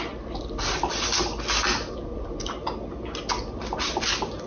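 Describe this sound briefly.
Close-up mouth sounds of eating boiled seafood: wet smacks, sucking and chewing as he bites and picks at shellfish with his fingers.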